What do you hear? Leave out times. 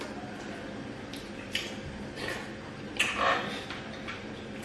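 Eating sounds of two people having eba with ogbono soup by hand: chewing and mouth smacks, with scattered small clicks and light knocks of bowl and plate.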